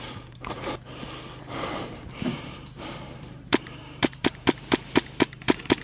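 Airsoft rifle firing a rapid string of sharp single shots, about four a second and some thirteen in all, starting a little before the middle. Before the shots, quiet rustling of movement.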